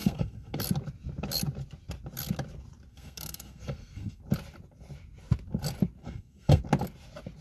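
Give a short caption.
Socket ratchet wrench clicking in quick strokes as the seat mounting bolts are turned.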